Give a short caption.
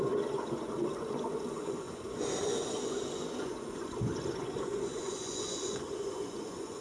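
Scuba regulator breathing heard underwater: a hiss on each inhale.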